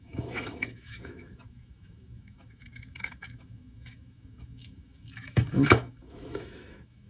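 Small precision screwdriver driving a Torx mounting screw into the side of a 2.5-inch SSD: faint scattered metal clicks and scrapes, with a louder clatter about five and a half seconds in.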